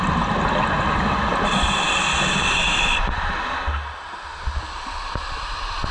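Scuba diver breathing through a regulator underwater: a long rushing breath-and-bubble noise with a brief high whistling hiss in the middle, then quieter with a few sharp clicks near the end.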